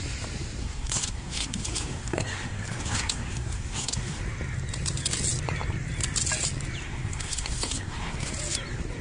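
Knife cutting a red onion held in the hand: an irregular string of short, crisp clicks and scrapes.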